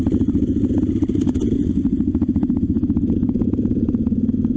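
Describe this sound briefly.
Off-road trail motorcycle engine running steadily under way on a rough dirt track, with rattling and clatter from the bike over the ruts.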